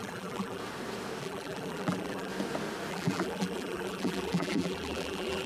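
Honeybee colony humming steadily on the exposed frames of an open hive, with a few light knocks about one and a half seconds in and several more toward the end.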